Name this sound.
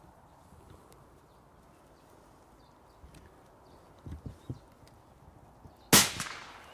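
rifle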